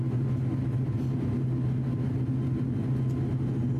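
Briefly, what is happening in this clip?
The ATR 42-600's twin turboprop engines and propellers running steadily during taxi, heard inside the cabin: an even low hum with a faint steady whine above it.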